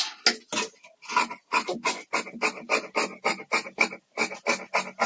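Tailoring scissors cutting through blouse fabric: a few separate snips, then a quick steady run of about four or five snips a second as the blades work along the edge.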